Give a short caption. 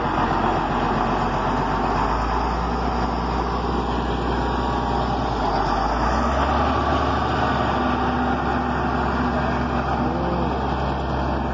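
Caterpillar motor grader's diesel engine running steadily, growing louder as the machine comes closer while working along a muddy dirt road.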